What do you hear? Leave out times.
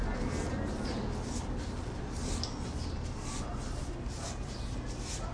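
Camel-hair paintbrush swishing varnish onto a wooden panel in repeated strokes, over a steady low hum.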